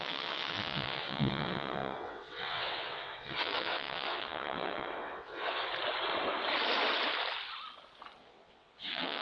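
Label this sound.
ocean waves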